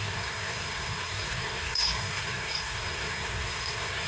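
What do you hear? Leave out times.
Onion, parsnip and mushrooms sizzling steadily in a frying pan, with a wooden spatula knocking and scraping against the pan as they are stirred.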